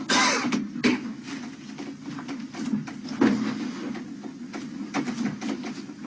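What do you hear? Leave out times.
Irregular knocks and thuds of someone banging and pushing on a stalled elevator's closed metal doors, over a steady low hum.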